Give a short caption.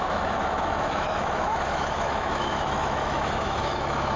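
Fire trucks in a parade rolling slowly past with engines running, over steady crowd chatter.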